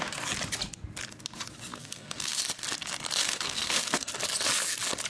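Shiny foil wrapper of a 2007 Razor Poker trading card pack being torn open and crinkled by hand: dense crackling with many sharp snaps, louder in the second half.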